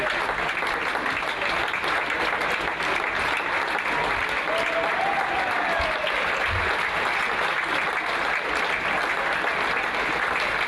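Audience applauding steadily: many hands clapping in a dense, continuous patter, with a faint voice calling out briefly about halfway through.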